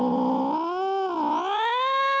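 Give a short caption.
Cats fighting, caterwauling: two long, wavering yowls that dip low in pitch and rise again.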